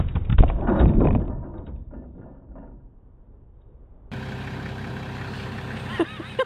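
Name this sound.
fishing line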